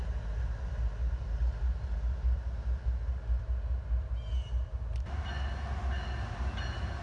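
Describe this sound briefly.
Diesel locomotives rumbling steadily across a bridge.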